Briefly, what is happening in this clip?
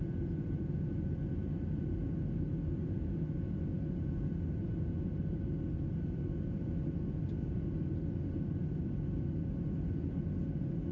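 Steady cabin roar of a Boeing 737-800 in flight, heard from a window seat over the wing: its CFM56-7B jet engines and the airflow make a dense low rumble, with a few faint steady whining tones above it.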